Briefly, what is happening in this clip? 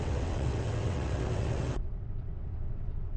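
Heavy diesel dump truck engine running steadily, its sound changing abruptly at a few cuts between clips.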